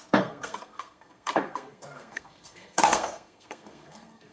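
Hard plastic balls and toy parts clattering on a toddler's plastic ball-ramp tower toy: a handful of sharp clacks and rattles, the loudest about three seconds in.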